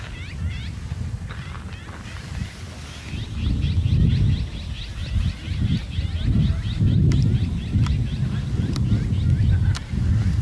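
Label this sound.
wind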